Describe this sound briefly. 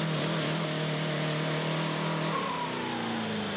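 Pulling tractor's engine running at steady high revs.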